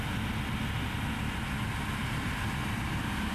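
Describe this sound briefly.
Claas Lexion 740 Terra Trac combine harvester running steadily under load as it cuts and threshes wheat: a dense, unchanging machine noise of engine and threshing.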